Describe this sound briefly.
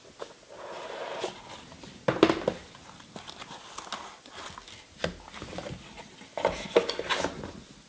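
Hands handling trading cards, a plastic card holder and cardboard card boxes: rubbing and rustling with scattered light taps and clicks.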